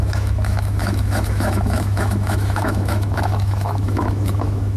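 Light clicks and scrapes as an access-point mount is screwed by hand onto a carbon-fibre pole: a steady run of small ticks.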